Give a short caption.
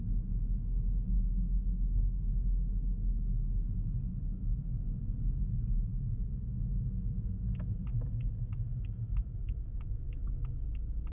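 Car driving along a road: a steady low road and engine rumble.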